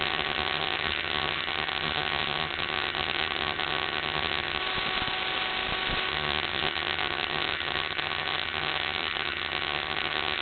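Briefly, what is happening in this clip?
Steady electrical hum over static hiss: one constant tone with evenly spaced overtones that never changes pitch, the audio of an analog FPV video link recorded off the receiver, with no changes that follow the quadcopter's throttle.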